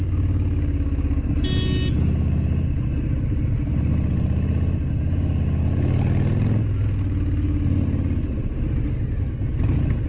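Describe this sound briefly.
Harley-Davidson V-twin motorcycle engine running, heard from the rider's seat, its rumble rising and falling as the throttle is opened and closed in slow traffic.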